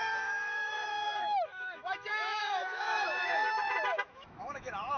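Men's voices yelling two long, drawn-out shouts, each held for about two seconds.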